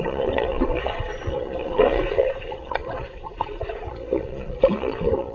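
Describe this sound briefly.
Muffled underwater sound heard through a camera's waterproof housing: water sloshing and gurgling, with scattered low thumps.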